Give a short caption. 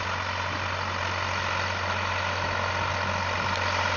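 Fendt 303 tractor engine running steadily under load while pulling a Claas Liner 2700 twin-rotor grass rake, with a steady low drone; it grows steadily louder as the tractor and rake come up close.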